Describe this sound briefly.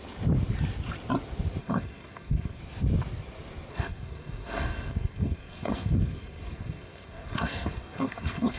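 Red Wattle sow grunting in short, irregular grunts while rooting in the dirt.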